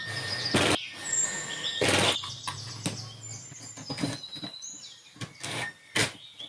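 Cordless driver driving hinge screws into particle board in several short bursts. Birds chirp faintly in the background.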